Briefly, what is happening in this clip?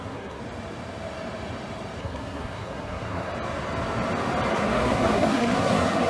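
Intercity passenger train rolling past on the rails.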